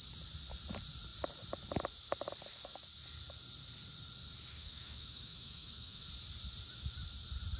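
Chorus of periodical cicadas: a steady, continuous high-pitched drone, with a few faint short clicks a second or two in.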